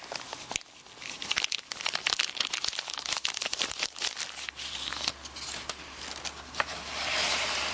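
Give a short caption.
Cotton-gloved hands handling paper and plastic packaging.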